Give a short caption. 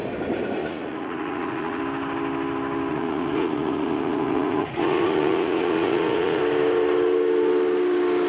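Union Pacific 844's steam chime whistle sounding a long blast of several tones together, falling in pitch as the locomotive goes by. It gives way to the rumble and clickety-clack of the passenger cars rolling past. Later come two more long blasts in a row, with a brief break between them.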